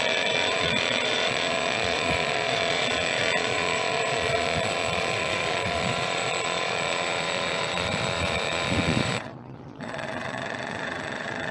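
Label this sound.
model boat motor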